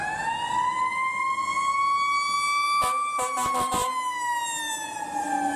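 A heavy rescue fire truck's Federal Q mechanical siren spins up to a high wail and then slowly winds down. A few short air horn blasts come in about three to four seconds in.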